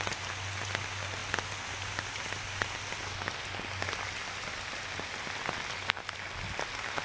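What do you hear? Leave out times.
Heavy rain falling steadily on standing floodwater and field plants: a dense hiss full of small drop patters.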